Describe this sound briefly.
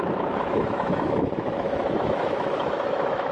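Detroit DD15 diesel engine of a Freightliner Cascadia semi truck idling steadily.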